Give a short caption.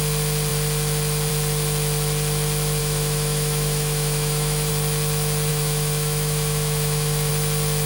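Steady electrical hum: one constant low tone with fainter higher tones above it and a light hiss. It does not change.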